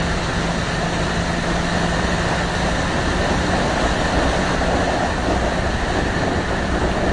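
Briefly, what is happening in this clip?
Steady rush of wind over the microphone of a motorcycle riding at road speed, with its engine running underneath.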